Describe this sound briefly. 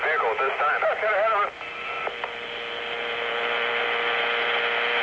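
Recorded police two-way radio traffic.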